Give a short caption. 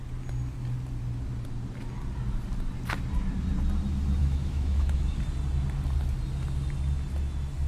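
A van driving.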